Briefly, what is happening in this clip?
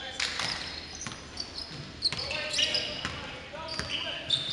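A basketball being dribbled and bouncing on a hardwood gym floor during play, a run of sharp irregular knocks.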